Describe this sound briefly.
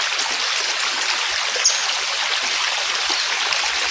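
Rainforest stream and cascade water running steadily, an even rushing hiss, with a few short high chirps over it.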